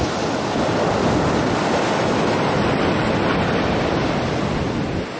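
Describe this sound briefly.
Rough sea surf breaking on a sandy beach.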